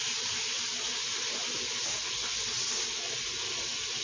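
A steady high hiss, with two faint clicks about two and three seconds in.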